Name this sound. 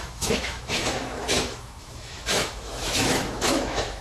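handling noise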